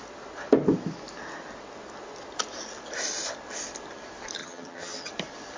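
Close-up chewing of chicken and noodles, soft and intermittent, with one louder smack about half a second in. Light clicks and rustles follow as wooden chopsticks pick up noodles.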